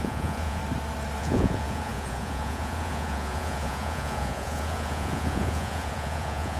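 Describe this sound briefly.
Shantui DH17C2 bulldozer's diesel engine running steadily under work, a low hum with a thin high whine over it. A few dull thumps come through.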